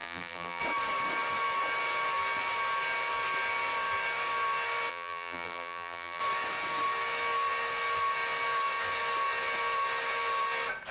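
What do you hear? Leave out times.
Electric power tool motor running steadily with a high whine.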